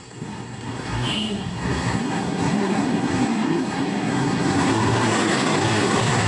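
A mechanical, vehicle-like noise that swells steadily. A steady low hum joins about four and a half seconds in, where it is loudest, and it cuts off abruptly just before the end.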